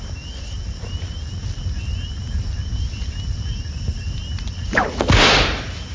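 A whip swung and lashed once across a man's bare back, a loud crack about five seconds in: the first stroke of a flogging. Crickets chirp steadily underneath.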